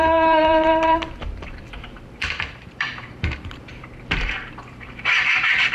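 A child holds one long, level sung note that stops about a second in. A few sharp knocks follow as small toys and Lego minifigure pieces strike a wooden table. Near the end comes a fast, scratchy rustling.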